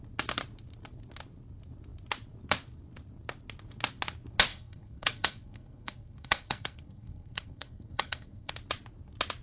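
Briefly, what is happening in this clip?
Wood fire in a fireplace crackling: irregular sharp pops and snaps, some in quick clusters, over a steady low rumble of the flames.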